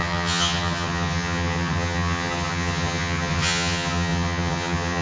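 Freight train rolling by: a loud, steady, heavy rumble with two brief hissing surges, about half a second in and again past the middle.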